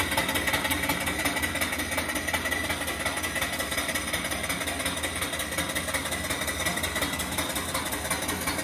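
Small stationary steam engine (2.75-inch bore, 4-inch stroke) running steadily under steam from a return-flue boiler, its exhaust piped up the boiler's smokestack.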